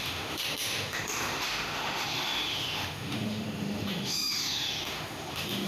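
Cats eating dry kibble from a plastic tray, with many short crunches and clicks of pellets. A cat meows twice, about two seconds in and again about four seconds in, each call high and falling in pitch.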